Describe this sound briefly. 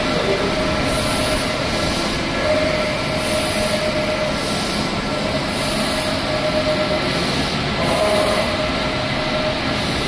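Trujet G20 sublimation textile printer running.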